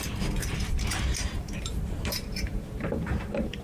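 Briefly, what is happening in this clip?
Irregular sharp clicks, taps and rattles of hard plastic and metal as an AMD stock CPU cooler is handled and seated on the motherboard's socket, its clips hooked onto the retention bracket.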